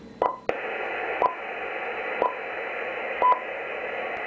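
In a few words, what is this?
radio static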